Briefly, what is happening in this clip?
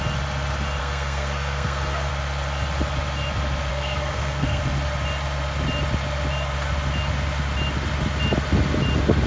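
Kubota DC70 Plus combine harvester's 70-horsepower engine running while its reversing alarm beeps steadily in a high tone.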